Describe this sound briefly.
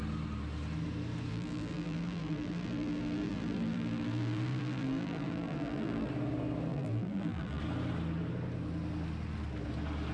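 Turbocharged Hemi V8 of a Ford F-100 pickup running under load as it crawls an off-road trail.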